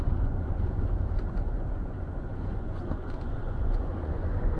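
Car on the move: steady low engine and road rumble, with a few faint clicks.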